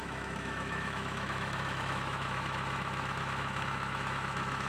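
Kubota DC-70 combine harvester's diesel engine running steadily, just after starting on a freshly fitted battery.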